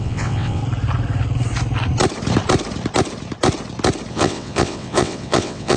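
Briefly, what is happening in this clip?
AK-47 assault rifle firing on semi-automatic.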